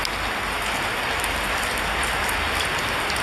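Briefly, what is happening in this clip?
A steady, even hiss throughout, broken by three brief sharp clicks.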